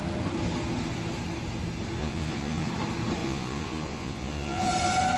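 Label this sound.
train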